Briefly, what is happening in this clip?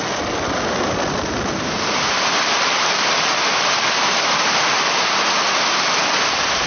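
Steady rushing noise of a helicopter heard from on board.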